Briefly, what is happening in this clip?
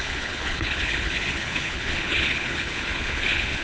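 Bicycle riding along a paved path: a steady low rumble of wind and tyres, broken by a few sharp knocks as the bike jolts over bumps.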